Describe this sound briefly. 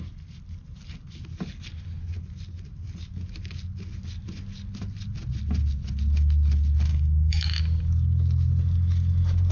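Plastic push-pin clips in a 2015 Kia Optima's front wheel-well liner being worked loose and pried out with a screwdriver: a run of sharp clicks and plastic scrapes.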